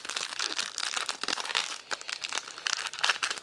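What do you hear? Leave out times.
Foil wrapper of a baseball trading-card pack crinkling continuously as it is opened and handled by hand.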